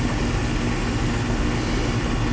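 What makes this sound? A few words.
background hum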